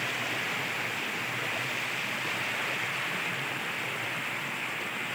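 Steady rush of water flowing over rocks at a waterfall.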